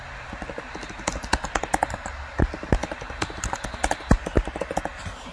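Typing on a computer keyboard: a quick, irregular run of key clicks with several much louder key strikes around the middle, stopping shortly before the end.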